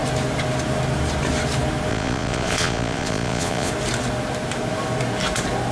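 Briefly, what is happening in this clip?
Tarot cards being drawn and laid down on a wooden desk: a few light taps and clicks.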